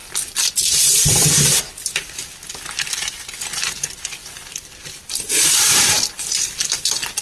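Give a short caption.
Lumps of gym chalk crumbled and crushed between bare fingers.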